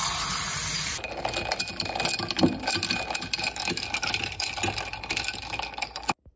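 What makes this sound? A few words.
running water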